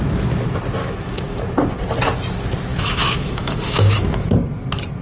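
Pencil lead scratching faintly along plywood as a line is marked, then a few sharp clicks and knocks as a one-handed bar clamp is set on the board, the loudest about three and a half seconds in.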